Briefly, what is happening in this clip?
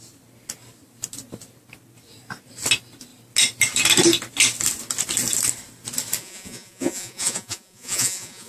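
Irregular light clicks, taps and rustles as babies handle a white plastic laundry basket, and the plastic toys on and around it, on a carpeted floor.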